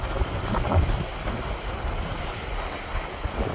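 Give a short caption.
Sea surf breaking and washing over shoreline rocks: a steady low rumble that swells unevenly.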